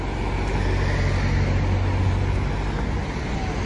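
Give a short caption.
Road traffic: a motor vehicle passes on the road beside the walkway.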